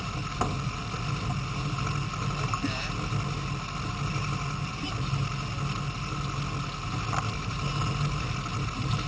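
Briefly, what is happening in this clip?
Force 150 outboard motor idling with a steady low hum.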